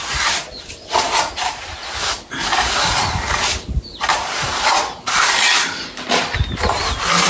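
Steel trowel scraping and smoothing wet cement mortar on a wall, in irregular strokes, with a louder, longer scrape and a sharp knock near the end.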